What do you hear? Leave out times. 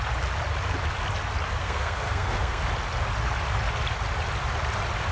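River Wharfe's water running steadily, an even rushing with a low rumble underneath.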